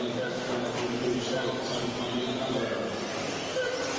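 Electric radio-controlled touring cars with 13.5-turn brushless motors whining round an indoor track, under a voice echoing over a public-address system.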